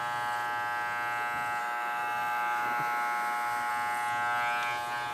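Corded electric hair clippers running with a steady buzz.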